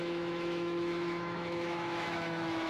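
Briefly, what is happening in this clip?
Tractor engine powering a silage chopper (chaff cutter) that is cutting green fodder: a loud, steady, pitched running hum.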